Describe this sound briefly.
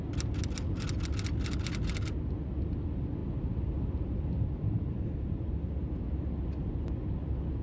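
Car driving at motorway speed: a steady low rumble of road and engine noise.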